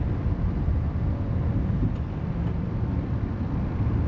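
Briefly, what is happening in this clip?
Car driving along a paved road: a steady low rumble of tyres on asphalt and engine, picked up by a microphone outside the car.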